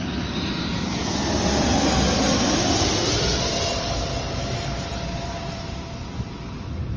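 Delta Airbus A319 jetliner on final approach passing low overhead: its jet engine noise swells to a peak about two seconds in, with a whine that falls in pitch as it goes by, then fades.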